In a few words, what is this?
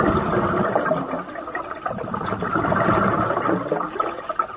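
scuba bubbles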